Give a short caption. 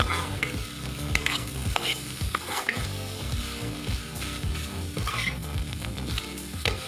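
A steel spoon scraping and stirring egg bhurji around a hot pan in repeated strokes, over the steady sizzle of the eggs, onion and tomato frying.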